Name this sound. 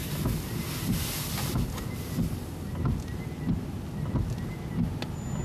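windshield wiper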